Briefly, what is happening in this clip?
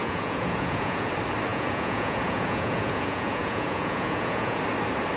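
Steady rain hiss from a thunderstorm, with rolls of thunder.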